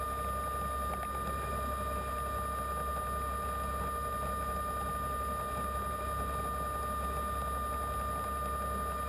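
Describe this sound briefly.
Underwater scooter (diver propulsion vehicle) motor running at a constant speed, heard underwater: a steady whine over a low hum.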